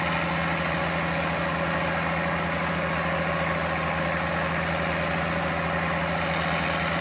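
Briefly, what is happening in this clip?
Diesel engines of a Steiger Bearcat four-wheel-drive tractor and a Challenger MT945C tractor running steadily as the Steiger pulls the Challenger during drain tile installation: a loud, constant low drone.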